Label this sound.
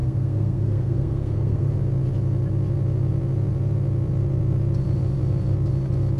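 UTV engine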